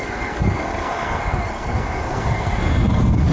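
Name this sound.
electric train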